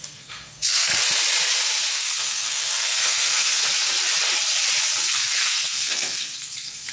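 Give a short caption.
Curry leaves hitting hot oil in a steel kadai.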